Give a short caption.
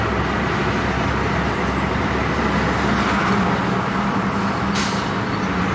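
DAF CF 85.410 truck's six-cylinder diesel engine heard from inside the cab while driving. The engine note shifts in steps as gears are changed, with several short, sharp air hisses or clicks.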